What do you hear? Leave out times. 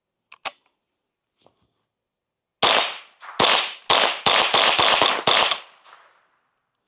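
Unsuppressed Ruger 10/22 .22 rifle firing.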